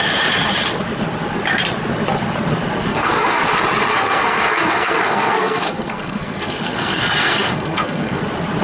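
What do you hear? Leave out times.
Band saw running steadily, cutting through a wooden strip again and again.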